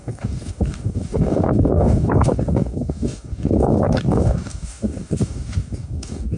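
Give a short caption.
A person's footsteps crunching through deep snow in an irregular walking rhythm, with three louder surges of low rumble over them.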